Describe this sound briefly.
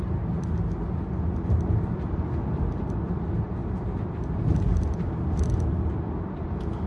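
Steady low road and tyre rumble of a car driving at moderate speed, heard inside the cabin.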